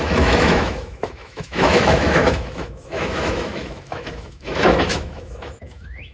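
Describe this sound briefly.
An empty 275-gallon IBC tote, a plastic tank in a steel cage on a pallet, being rocked and walked across dirt.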